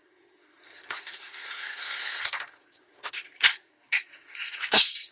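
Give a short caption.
A homemade chain-reaction machine running: a ball rolling along metal rails and through tubes in stretches of rolling noise, broken by sharp clacks and knocks as it strikes and trips the parts.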